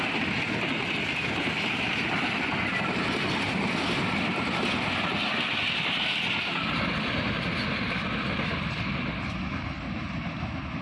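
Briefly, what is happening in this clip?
A diesel-hauled passenger train running through: a low engine hum as the locomotive comes up.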